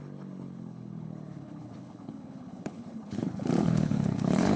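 Tao Tao 125 dirt bike's small single-cylinder four-stroke engine running on a jimmy-rigged setup. It ticks over steadily, then about three and a half seconds in it revs up and gets much louder, staying at high revs.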